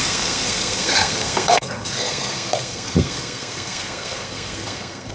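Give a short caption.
Coriander dosa batter sizzling on a hot tawa as it is poured and spread in circles with a ladle.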